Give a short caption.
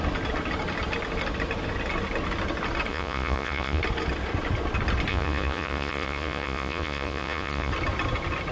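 Traditional Nepali water mill (ghatta) running: steady rushing water with a continuous rapid rattle of clicks from the turning millstone and its grain feed.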